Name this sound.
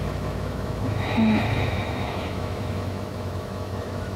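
breath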